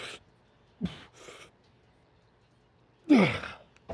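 A man's hard breathing under effort during a heavy set of cable triceps pushdowns: short sharp breaths, and two voiced exhales that fall in pitch, about a second in and a louder one just past three seconds.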